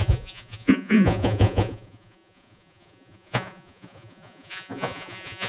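Kitchen handling noises from a mixing bowl and utensils after the chicken has been stirred into its marinade: dull thumps and rustling for about two seconds, then one sharp knock about three seconds in, then lighter rustling near the end.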